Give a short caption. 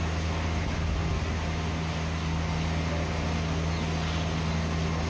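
Steady low machine hum, as of an electric motor or compressor running continuously, with a few faint small clicks over it.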